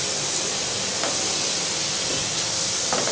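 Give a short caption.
Small pieces of maida dough sizzling steadily as they deep-fry in hot ghee in a steel karahi, with a couple of faint ticks.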